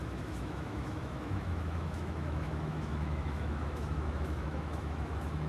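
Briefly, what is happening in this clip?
Street traffic noise.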